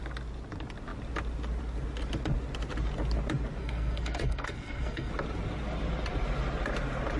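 Small plastic clicks and taps as a map light cover plate is handled and fitted into a car's overhead console, with a sharper click near the end as it is pressed in, over a steady low hum.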